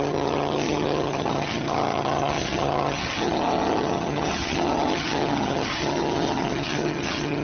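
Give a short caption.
Bajaj CT's rebuilt single-cylinder four-stroke engine running with its silencer off, in a fast, even train of firing pulses.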